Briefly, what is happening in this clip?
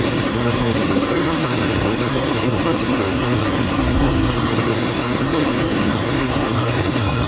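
Blow dryer running steadily while a puppy's coat is dried: an even rush of air with a low hum, unchanging throughout.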